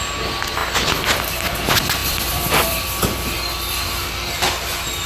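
Bernedoodle puppy's claws clicking and scrabbling on a ceramic tile floor in scattered light taps, with one sharp click about one and a half seconds in.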